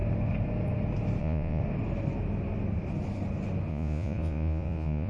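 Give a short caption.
Scania K230UB city bus's five-cylinder diesel engine and drivetrain running steadily while the bus is under way, heard from inside the passenger cabin as a low rumble with a faint steady whine above it.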